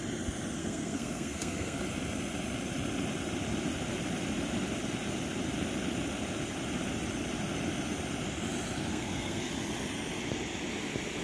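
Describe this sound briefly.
Campfire burning strongly, a steady rushing roar of flames with a few sharp crackles.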